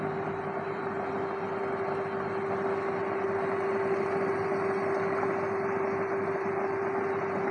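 Induction cooktop running under a large steel pot of water: a steady hum with one constant mid-pitched tone over an even rushing noise.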